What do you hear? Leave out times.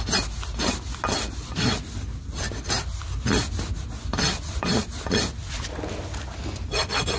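Steel hoof rasp drawn back and forth across a barefoot horse's hoof, filing it down in repeated strokes.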